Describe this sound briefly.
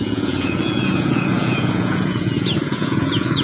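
Birds chirping in short calls.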